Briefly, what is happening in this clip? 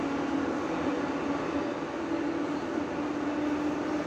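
81-71 metro car running on the track, heard from inside the car.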